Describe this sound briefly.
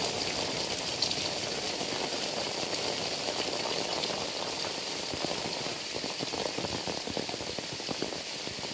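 Heavy rain falling steadily on roofs, leaves and wet ground, with water streaming off the roof edges: an even, unbroken rush with a few sharp drips.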